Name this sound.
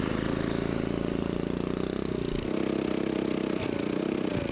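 go-kart engine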